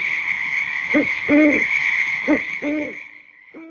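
Owl hooting: a series of low hoots, mostly in short-then-long pairs, with a faint steady high tone beneath.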